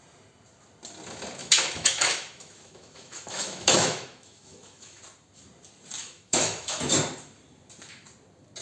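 Plywood shipping crate being pried open and its lid panel pulled off: several loud rasping, cracking bursts of wood and metal fastenings, the biggest about one and a half, three and a half and six and a half seconds in.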